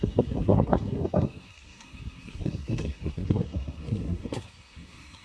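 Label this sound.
wind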